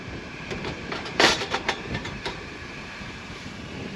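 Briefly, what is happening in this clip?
Sheet-metal lid of a Skotti portable gas grill being lowered and closed: a few light metallic clicks.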